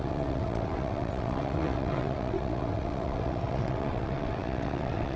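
Running noise heard from inside a Sydney Trains Tangara electric train in motion: a steady rumble of wheels on rails with a constant hum.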